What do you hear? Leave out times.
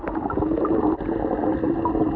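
Muffled gurgling and churning of pool water picked up by a camera held under the surface, over a steady low hum.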